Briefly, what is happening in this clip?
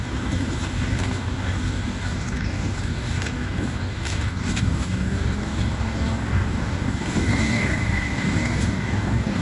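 Heavy truck's engine running steadily under load as the truck pushes through water and ice slush on a frozen river.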